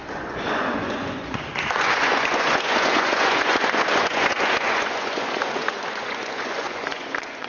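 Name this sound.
applause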